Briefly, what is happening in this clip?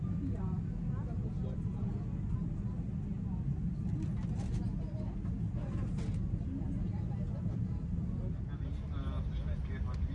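Boeing 787 cabin ambience during boarding.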